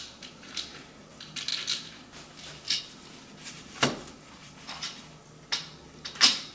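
Scattered clicks and knocks of the Mars Hydro FC8000 grow light's aluminium bars and frame rail being handled and fitted together, the loudest knock about four seconds in and another near the end.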